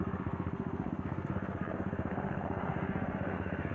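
Engine idling steadily, with a rapid, even pulse and a low hum.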